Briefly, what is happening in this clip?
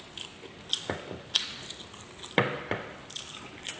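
A man eating rice and bangus (milkfish) sisig with his fingers: faint wet chewing and lip smacks, with an irregular scatter of short, sharp mouth clicks.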